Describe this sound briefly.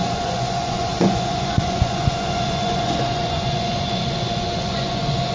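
Steady rushing noise of heavy rain heard from indoors behind window glass, with a constant steady hum under it and scattered sharp ticks now and then.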